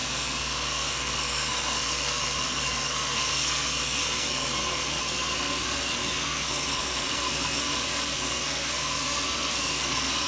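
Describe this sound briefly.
Sawmill machinery running steadily, a continuous mechanical drone and whir with no breaks.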